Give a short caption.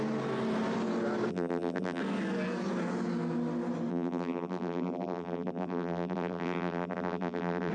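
Several junior sedan race cars' engines running hard on a dirt speedway oval. Their pitches rise and fall as the cars accelerate down the straights and back off into the corners.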